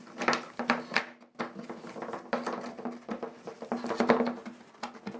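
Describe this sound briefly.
Hard plastic knocking and clicking, irregular and spread through the whole stretch: a plastic shelf tray being set onto plastic pillar legs and pressed down at the corners to fit.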